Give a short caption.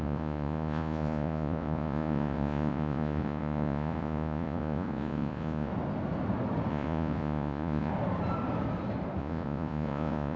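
Oil train tank cars rolling steadily past: a continuous rumble of steel wheels on the rails, with faint clicks as the wheels cross rail joints.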